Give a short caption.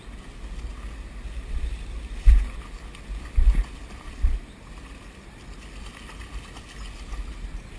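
Low rumble of wind and handling on a GoPro's built-in microphone, with a few dull bumps.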